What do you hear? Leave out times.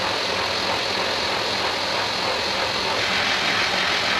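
End mill cutting metal on a milling machine: a steady machining noise that starts suddenly and holds even, with no pauses.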